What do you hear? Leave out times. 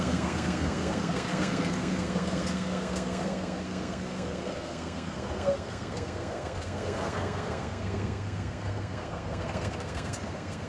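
TasRail TR-class diesel-electric locomotives running past under power at the head of a freight train.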